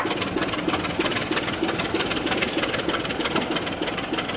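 Class 26 diesel locomotive's engine running under power with a steady, fast, even beat as the train pulls out of the station.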